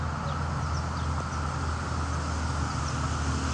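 Steady outdoor background noise with a low hum throughout and a few faint, short high chirps, like small birds.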